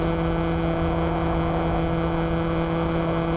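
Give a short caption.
Force1 F200C Specter quadcopter's brushless motors running in flight, a steady hum at one fixed pitch with overtones over a light hiss.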